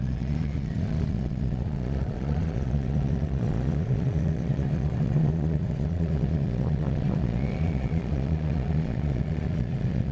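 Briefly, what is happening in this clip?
Steady rumbling vehicle and wind noise.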